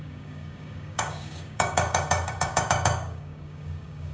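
Metal spoon clinking against a stainless steel saucepan: a brief scrape, then a quick run of about ten light taps lasting just over a second.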